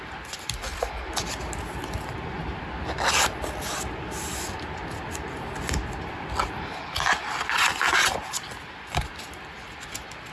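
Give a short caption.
Clear plastic photocard sleeves being handled: small ticks and clicks as sleeved cards are picked up and stacked.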